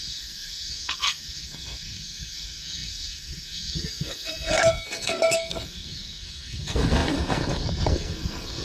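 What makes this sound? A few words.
camp gear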